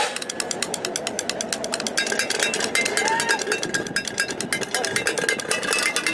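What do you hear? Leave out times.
Drumsticks beating a fast, dense roll on upturned metal pots and pans.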